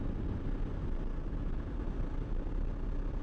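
Honda Unicorn 160's single-cylinder engine running steadily at high speed during a top-speed run, under heavy wind rush on the rider's microphone.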